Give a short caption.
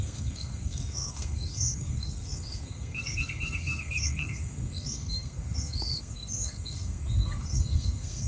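Birds chirping: many short, high notes repeating throughout, with a couple of lower rapid call series, over a steady low outdoor rumble.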